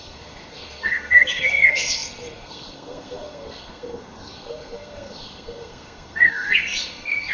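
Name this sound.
bird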